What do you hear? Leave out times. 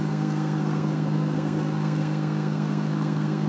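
Robinson R22 helicopter's piston engine running steadily on the ground before lift-off, an even drone with a constant low pitch.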